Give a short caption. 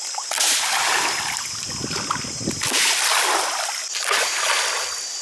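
Lake water splashed by a person wading in it.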